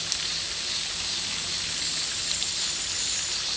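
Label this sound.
cicadas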